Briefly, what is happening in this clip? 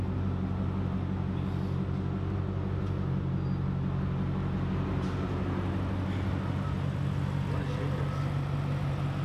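Audi RS5's V8 engine idling steadily through a nasty-sounding exhaust.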